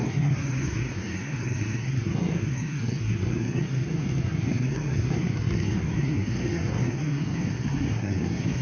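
A crowd of motorcycles and scooters running and moving off together, their many engines blending into a steady low mix.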